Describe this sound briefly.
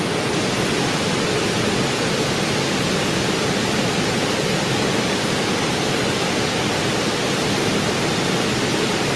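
Steady rushing water, the even roar of a creek or waterfall.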